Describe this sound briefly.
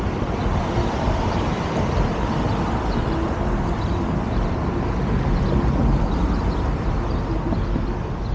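Outdoor street ambience with road traffic.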